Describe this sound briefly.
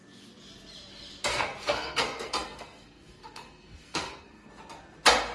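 Kitchen dishes and utensils clattering as they are handled.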